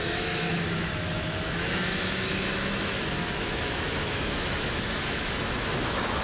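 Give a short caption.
Snowmobile running along a groomed trail at speed, its engine note wavering up and down over a steady rush of noise.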